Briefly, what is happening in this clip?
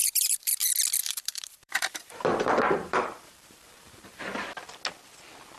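Trigger-style bar clamps being set and tightened on a glued-up wood blank, with many rapid ratchet clicks and knocks.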